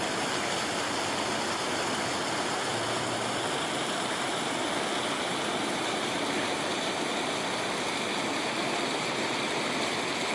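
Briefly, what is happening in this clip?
Water pouring steadily into a fish pond, a constant rushing splash with no breaks.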